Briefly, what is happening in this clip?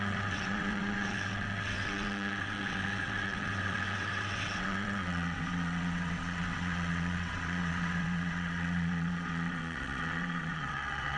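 Electric motor and propeller of a ParkZone J-3 Cub model plane in flight, heard from a camera on the plane: a steady whine with wind rushing over the microphone.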